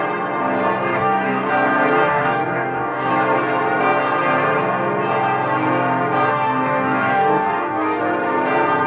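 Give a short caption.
Several church bells ringing together, their strokes overlapping without a break.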